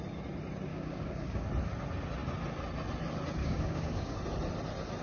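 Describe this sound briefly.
Go-kart engines running as the karts lap the track, a steady low drone with faint engine tones.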